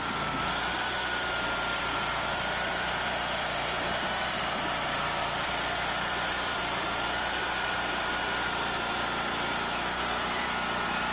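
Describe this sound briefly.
A Kohler 27 horsepower Command Pro V-twin gas engine on a Carlton SP4012 stump grinder runs steadily. A pitched whine that wavers slightly rides on top of the engine noise.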